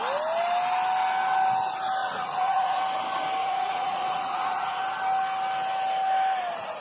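Buildskill Pro BPS2100 750 W HVLP electric paint sprayer's turbine motor starting up with a quickly rising whine, then running steadily with a hiss of air and spray. Near the end it winds down with a falling whine.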